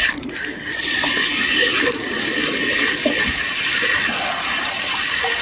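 Spinning reel being cranked steadily to retrieve a hooked perch, its gears giving a faint, steady whir, with a quick run of clicks about half a second in.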